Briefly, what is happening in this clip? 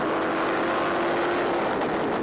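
Engine of a winged Midwest Lights mini sprint car at racing speed, heard from the cockpit.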